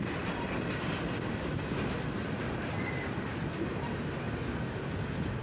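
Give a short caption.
Double-stack intermodal container train passing close by: a steady rolling noise of its steel wheels on the rails as the well cars go past.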